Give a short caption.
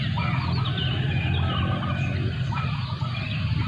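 Rural village birdsong: many small birds chirping throughout.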